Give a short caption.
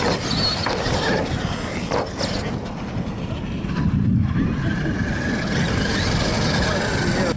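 Radio-controlled monster trucks racing on dirt, their motors whining and rising and falling in pitch as they speed up and slow down.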